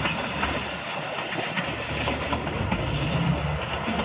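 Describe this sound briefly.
Diesel passenger train passing close by, its wheels clattering over the rail joints with the engine running underneath.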